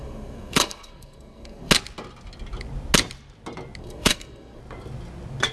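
Glock 17 gas blowback airsoft pistol firing four single shots, each a short sharp crack, a little over a second apart.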